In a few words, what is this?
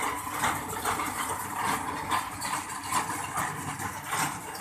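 baler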